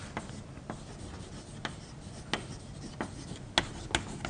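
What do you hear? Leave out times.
Chalk writing on a blackboard.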